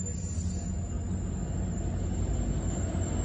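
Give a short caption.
Amtrak California passenger train rolling slowly along the platform as it comes in to stop, with a low rumble of wheels on rail.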